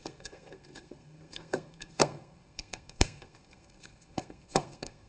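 Scattered small metallic clicks and taps of a hex key working the two bolts out of a Dillon low primer sensor housing, with the sharpest clicks a little after two and three seconds in.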